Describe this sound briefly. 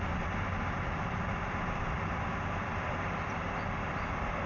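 Tata Hitachi 200-class hydraulic excavator's diesel engine running under load as the machine crawls on its tracks up onto a low-bed trailer deck.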